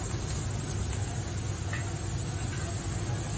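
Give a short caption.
Steady low rumble of street traffic.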